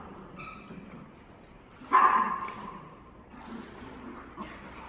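Dogs at play, with one loud bark about two seconds in among softer dog sounds.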